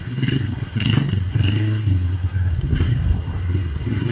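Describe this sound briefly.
Small kids' dirt bike engine running, its revs rising and falling as it is ridden slowly.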